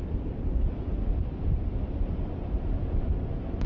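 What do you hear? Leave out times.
Wind buffeting the camera microphone: a loud, low rumbling noise with no clear tones.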